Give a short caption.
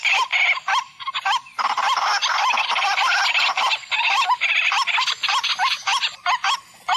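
Waterhen (kurowak) calls played as a bird lure.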